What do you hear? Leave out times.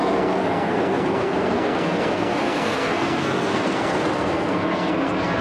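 Several dirt-track race trucks running at racing speed, their engines overlapping in a loud, steady drone whose pitches rise and fall as the trucks come through the corners.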